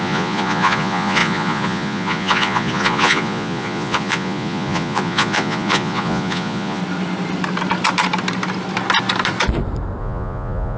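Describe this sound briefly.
Light plastic clicks and rattles of backup-camera wiring and liftgate trim pieces being handled, over a steady low hum.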